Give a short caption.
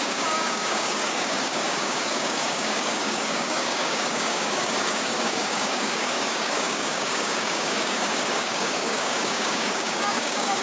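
Flowing river water: a steady, even hiss of running water that holds with no breaks.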